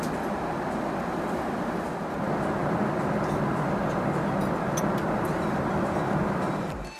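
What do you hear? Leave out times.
Steady cabin noise of a Boeing 777-300ER airliner in flight.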